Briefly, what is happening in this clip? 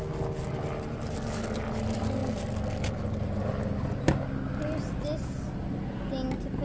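Clear plastic wrapping crinkling and hard plastic toy parts clicking and knocking as they are unwrapped and handled, with scattered sharp clicks throughout. A steady low hum runs underneath, louder in the first part and fading.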